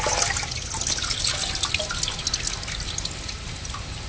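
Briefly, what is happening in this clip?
Water dripping and trickling off freshly washed raw fish chunks into a stainless steel bowl, with scattered small wet clicks as pieces are handled.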